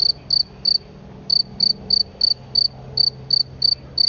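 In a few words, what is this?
cricket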